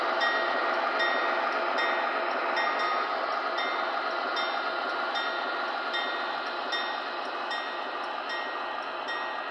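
MTH Premier O-scale ES44 model diesel locomotive running on three-rail track, its onboard sound system playing a steady diesel engine sound over the running of its motors and wheels. A short high ting repeats about every two-thirds of a second, and the whole sound slowly fades as the locomotive moves off.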